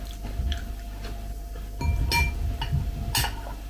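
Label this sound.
spoon and bowl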